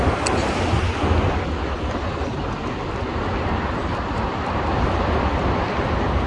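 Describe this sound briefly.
Steady road traffic noise from passing cars.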